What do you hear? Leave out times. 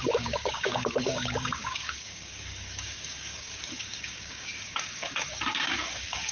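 Wet squelching and small splashes of mud and water as a stick is worked into a muddy water-filled hole, with a few sharper knocks.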